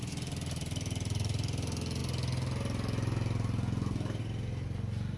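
A motorbike engine running, growing louder through the middle and easing off near the end, like a bike passing by.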